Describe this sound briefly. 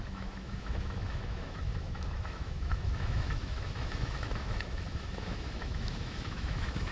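Wind rushing over the microphone during a fast downhill ski run, with skis hissing and scraping over a fast, groomed snow surface.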